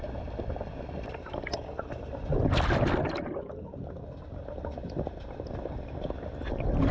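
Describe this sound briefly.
Scuba diver breathing through a regulator underwater.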